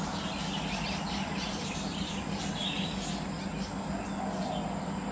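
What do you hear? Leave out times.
Outdoor ambience of small birds chirping now and then over a steady insect drone, with no one speaking.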